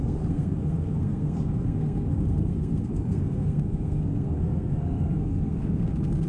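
Steady low rumble of an Airbus A319 in flight heard inside the cabin: engine and airflow noise, with a faint steady whine above it.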